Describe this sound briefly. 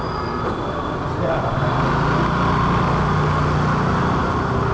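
Loud, steady rumbling street noise with voices in the background.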